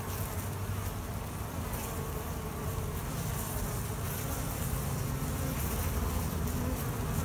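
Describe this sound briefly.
Honeybees buzzing at the entrance of their hive: a steady, dense hum of many wings, with single bees' buzzes wavering up and down in pitch as they fly close.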